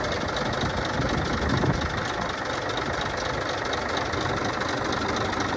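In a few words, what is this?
truck engine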